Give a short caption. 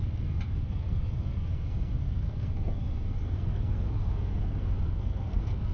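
Vehicle driving slowly on a dirt road: a steady low rumble of engine and tyres, with scattered light ticks.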